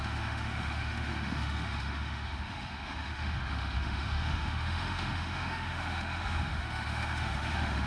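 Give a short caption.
Tractor engine running steadily under load as it pulls a rotary mower through grass, its pitch wavering slightly.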